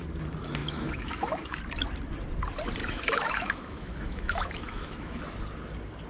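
Shallow seawater trickling and dripping among shore rocks, with many small scattered drips and gurgles over a low steady rumble.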